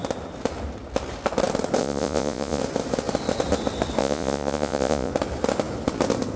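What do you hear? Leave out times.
Fireworks display.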